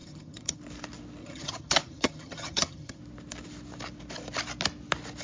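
A stack of cardboard trading cards being flipped through by hand, the card edges giving irregular sharp clicks and snaps as each card is slid off the front and tucked behind.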